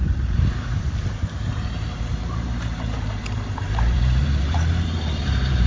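A low, engine-like drone that wavers up and down in pitch and grows louder about three and a half seconds in.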